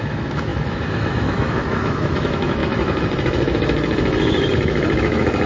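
Road traffic with a motor vehicle's engine running close by, growing steadily louder.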